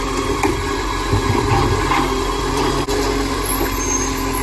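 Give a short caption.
Side-loading garbage truck running steadily while its automated arm lifts, tips and lowers wheelie bins, with several clanks and bangs from the arm and bins.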